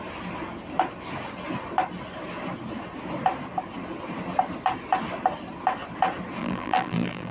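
Oil pastel stick being worked on drawing paper in short shading strokes. About a dozen sharp ticks come at irregular intervals as the stick strikes the paper, the loudest a little before the end.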